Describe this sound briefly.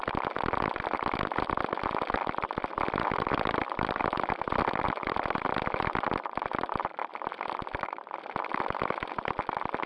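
Onboard sound of a JJRC Q76 RC stunt car driving over rough pavement: its electric drive whines steadily under constant rattling and crackling.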